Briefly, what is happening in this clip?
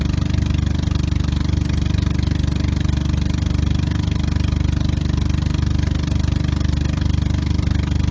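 Tow boat's engine running steadily at speed, close by, over a continuous rush of water.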